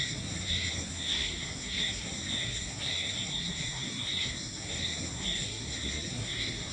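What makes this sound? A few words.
crickets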